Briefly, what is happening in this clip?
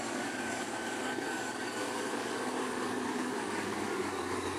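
XCMG GR135 motor grader's diesel engine running under load as it works over crushed gravel.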